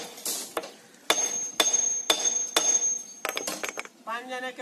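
Claw hammer striking soft steel binding wire laid across a concrete kerb edge to break it: a run of sharp metallic blows about two a second, with a high ringing through the middle, then a quick flurry of lighter taps.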